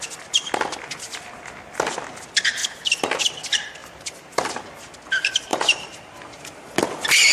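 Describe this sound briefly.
Tennis serve and baseline rally on a hard court: a string of sharp racket-on-ball strikes and bounces, with short sneaker squeaks between them.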